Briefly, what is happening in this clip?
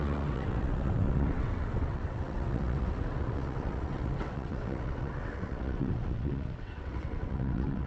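Motorcycle engine running steadily while the bike is ridden along, with wind noise on the microphone.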